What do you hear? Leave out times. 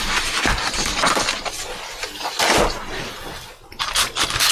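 Sheets of paper sliding and rustling across a cutting mat, with a few light knocks as a clear acrylic ruler is handled and set down on the paper.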